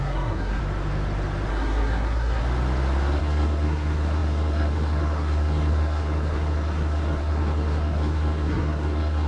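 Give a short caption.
Cub light aircraft's piston engine and propeller running, heard close up from the cowling.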